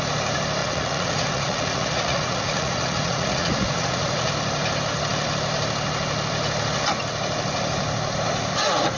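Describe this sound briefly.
Sanman 6000 tractor's diesel engine running steadily.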